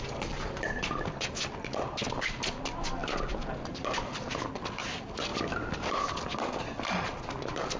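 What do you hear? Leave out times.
Pickleball paddles striking the hard plastic ball: many sharp pops at irregular intervals, from this and neighbouring courts, over indistinct voices.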